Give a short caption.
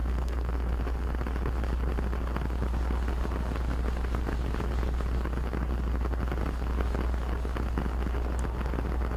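A steady hiss like rain falling on a surface, running evenly over a low hum.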